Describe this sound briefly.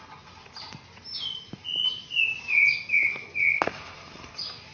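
A small bird singing a run of about six notes that step down in pitch and grow louder, with short high chirps before and after it. A couple of sharp knocks come through as well, one early and one right after the run.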